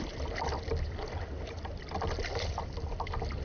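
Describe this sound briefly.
Kayak being paddled on open water: repeated paddle splashes and water lapping against the plastic hull.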